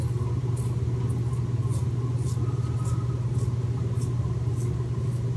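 Merkur 37 slant safety razor with an Astra blade scraping through lathered neck stubble in short strokes, a faint rasp about every half second. A steady low hum runs underneath and is louder than the strokes.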